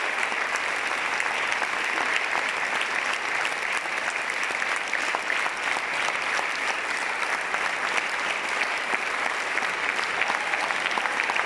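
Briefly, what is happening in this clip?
Large theatre audience giving sustained applause, a dense steady clapping with a few voices calling out faintly within it.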